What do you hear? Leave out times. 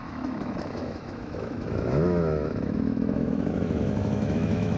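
Dirt bike engine revving unevenly in quick throttle blips, its pitch swinging up and down.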